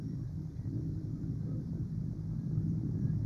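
Low, steady outdoor rumble with no distinct event, growing slightly louder near the end.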